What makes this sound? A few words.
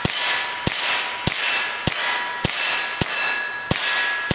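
rifle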